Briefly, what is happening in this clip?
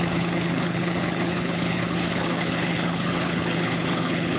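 Case IH ride-on lawn tractor running steadily while mowing grass, a continuous engine hum.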